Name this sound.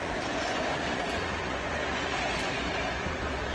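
train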